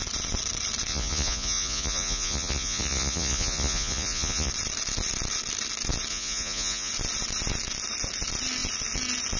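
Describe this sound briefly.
MIG (gas metal arc) welding arc on steel, a steady, dense crackle as the wire feeds into the weld pool.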